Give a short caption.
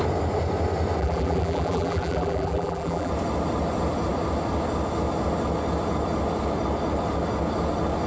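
Freight train of tank cars passing close by, the wheels rumbling steadily and clicking over the rail joints, with thin wheel squeals coming and going.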